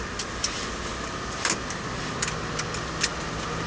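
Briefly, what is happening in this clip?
Four-wheel-drive car driving at low speed, a steady low engine and road noise with occasional sharp knocks and rattles.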